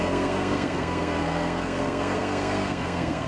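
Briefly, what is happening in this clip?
Honda 450 dirt bike's single-cylinder four-stroke engine running under way, heard from on the bike, its pitch climbing and dropping with the throttle.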